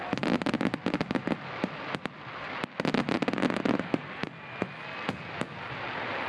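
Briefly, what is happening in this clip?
Fireworks grand finale: a dense, nonstop barrage of shell bursts, the bangs following each other so fast they run together.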